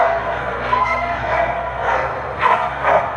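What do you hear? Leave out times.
Dogs barking and yipping in short, repeated bursts.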